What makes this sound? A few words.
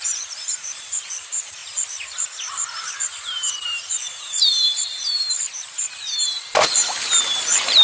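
fountain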